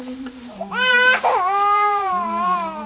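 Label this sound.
baby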